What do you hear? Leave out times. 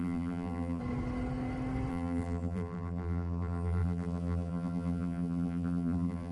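Toyota Chaser Tourer V's turbocharged 1JZ inline-six engine pulling under light acceleration, its pitch climbing slowly.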